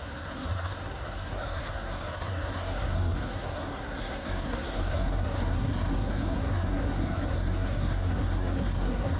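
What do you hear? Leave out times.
Massey Ferguson tractor's diesel engine running steadily while hauling a trolley heavily loaded with mud.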